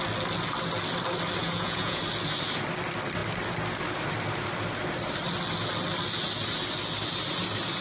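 Small electric motor running steadily with an even hum, spinning the inner ring of a homemade cardboard-and-craft-stick rotating-ring model whose outer ring turns the opposite way.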